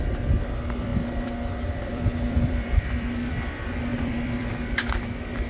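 Outdoor ambience from a handheld camera being carried along: a low rumble of wind and handling noise on the microphone, under a steady low hum that drops out briefly a few times. Two brief high clicks about five seconds in.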